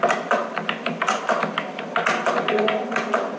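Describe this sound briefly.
Computer keyboard being typed on.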